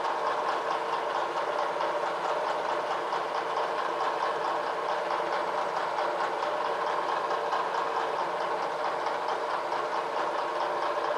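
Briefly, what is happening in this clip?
A long end mill cutting metal on a vertical milling machine as the table moves along on power feed. It makes a steady machine hum with a fast, even chatter from the cutter's teeth.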